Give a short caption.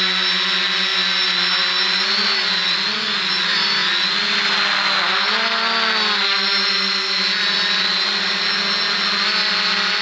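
FPV quadcopter's brushless motors and propellers whining. The pitch glides up and down with the throttle, and the sound surges louder several times.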